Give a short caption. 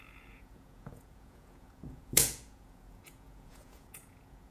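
Small metal clicks and ticks of steel tweezers and watch parts while a Rolex 600 hand-wind movement is taken apart and its mainspring barrel removed.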